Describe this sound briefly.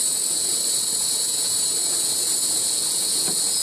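Steady, high-pitched chorus of insects droning without a break.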